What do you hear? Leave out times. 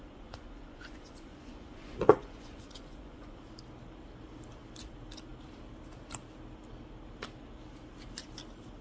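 Old gaskets being peeled and torn off a small engine's cast intake manifold by gloved hands, with scattered clicks and knocks as the metal part is handled.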